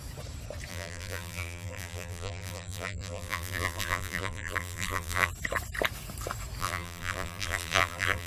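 Young puppies squealing and whimpering in short, quick cries that come thicker and louder about halfway through.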